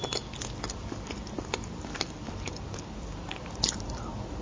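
Close-miked eating sounds: soft, wet chewing and small mouth clicks while eating Olivier salad, with a sharper click near the end as a fork goes into the mouth.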